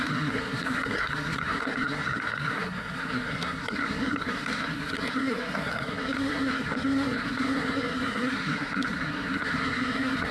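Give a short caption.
A towing motorboat's engine drones steadily while an inflatable banana boat is pulled fast over choppy water, with rushing water and spray. Scattered sharp slaps and ticks come from water hitting the boat and camera.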